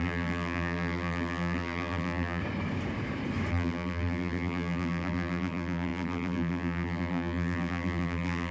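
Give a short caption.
Double-stack intermodal well cars of a Canadian National freight train rolling past at close range: a steady, loud rumble and clatter of steel wheels on the rails.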